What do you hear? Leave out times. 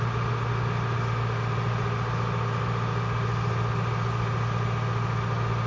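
Fairmont Tamper track machine's diesel engine idling steadily.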